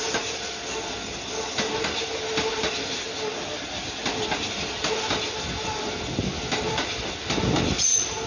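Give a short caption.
A Kintetsu electric train passes over a level crossing.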